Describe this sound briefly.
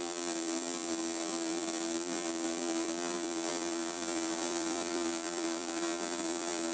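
TIG welding arc on stainless steel.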